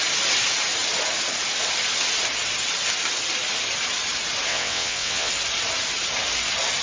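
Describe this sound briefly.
Lamb kofta patties sizzling in hot oil in a frying pan, a steady loud hiss.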